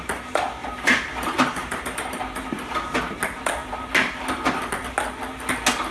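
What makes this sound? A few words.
table tennis balls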